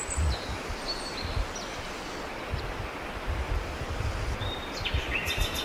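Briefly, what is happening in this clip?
Forest ambience.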